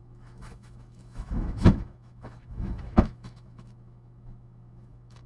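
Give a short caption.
Rummaging through small spare parts for screws and threaded inserts: irregular clicks, rattles and knocks.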